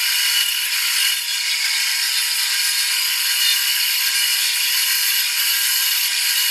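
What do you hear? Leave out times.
Bandsaw blade cutting through a redwood block, a steady high hiss.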